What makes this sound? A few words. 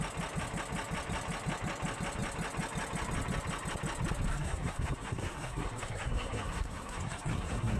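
boat engine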